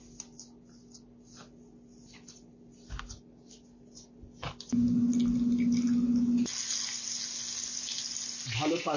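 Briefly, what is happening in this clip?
Hilsa fish steaks frying in hot oil in a pan with green chillies.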